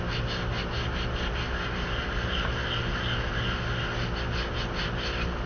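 Wet scrubber sponge rubbing over the seam line of a wet soft-fired porcelain greenware doll head in repeated light strokes.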